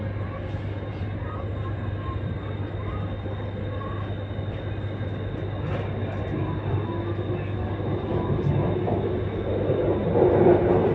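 MRT subway train running through the tunnel, heard from inside the car: a steady low hum with rolling noise. It grows louder near the end as the train slows into the station.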